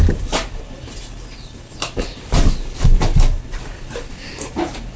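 A big wooden stump being tipped over and shifted by hand on a cement floor: a dull thud right at the start, then three more knocks about two and a half to three and a half seconds in, with lighter scraping and knocking between.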